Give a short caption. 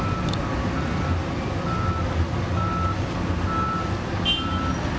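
Diesel engines of a heavily loaded truck and a wheel loader working it through deep mud, a steady low rumble.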